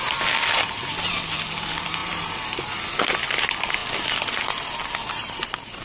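Handling noises: crinkling and small sharp clicks, with a cluster of clicks about three seconds in and a few more a second or two later.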